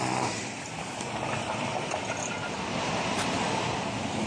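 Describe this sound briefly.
Street traffic noise.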